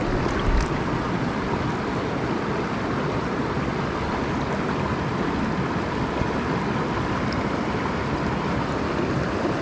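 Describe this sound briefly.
Shallow creek water running over rocks, a steady rush heard close to the surface.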